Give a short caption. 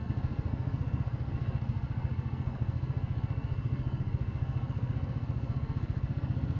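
Royal Alloy GT150 scooter's 150cc single-cylinder engine running on the road.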